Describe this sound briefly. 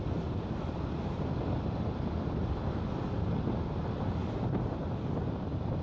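Steady wind rush over a helmet-mounted camera's microphone while riding a yellow Aprilia RS4 125 at about 30 mph, with the motorbike's engine running under it.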